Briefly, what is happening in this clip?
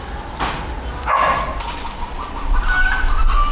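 Chickens clucking.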